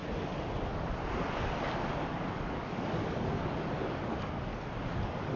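Choppy sea water sloshing and lapping around a wading angler, with wind rumbling on the microphone.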